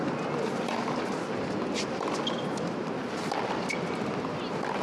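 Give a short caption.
Tennis rally heard at court level.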